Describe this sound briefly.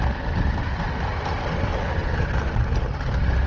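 Onboard sound of a radio-controlled truck driving over concrete: a motor and gear whine that rises and falls with the throttle several times, over a steady rumble of the tyres on the rough surface.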